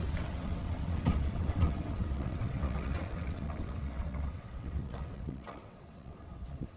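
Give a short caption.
Passenger coaches rolling past close by, their wheels clattering and knocking over the rails in an irregular rhythm.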